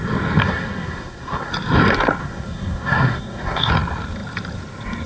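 Scattered light knocks and scrapes of hands and a landed fish against a kayak and fishing line as the fish is unhooked, the loudest about two seconds in, with a brief high chirp near four seconds.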